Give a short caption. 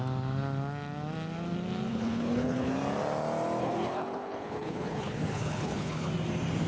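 Cars accelerating hard past on a race circuit one after another, their engines revving up in pitch through the gears.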